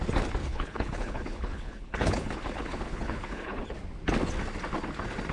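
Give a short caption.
Mountain bike riding fast down a rough dirt and rock trail: tyres rolling over dirt and stones, the chain and frame rattling and knocking, with wind rumbling on the camera microphone.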